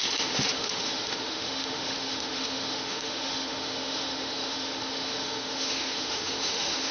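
Plastic Ziploc bag crinkling as it is opened by hand, then from about five and a half seconds in, water poured from a pot into the bag in a steady stream, over a faint steady hum.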